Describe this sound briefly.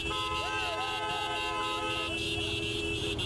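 Vehicle horns honking in long blasts several times over the steady rumble of motorcycle engines and shouting voices.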